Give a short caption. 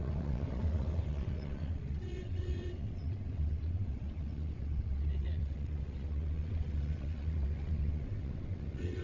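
Steady engine and road rumble inside a moving van's cabin on a highway.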